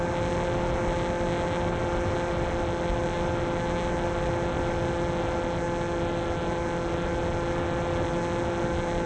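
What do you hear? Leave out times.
The electric motors and propellers of an FPV aircraft, heard through its onboard camera's microphone.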